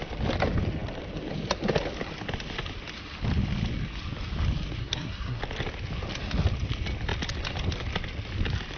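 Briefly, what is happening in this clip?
Polygon Bend R2 gravel bike ridden over a bumpy grass singletrack: a steady rough rumble of the tyres on the ground, with frequent knocks and rattles as the bike jolts over the bumps.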